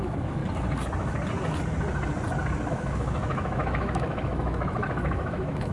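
Steady low rumble of an idling engine, with light rattles and a few sharp clicks.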